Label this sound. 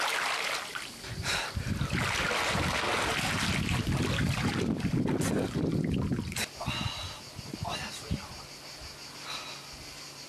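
splashing water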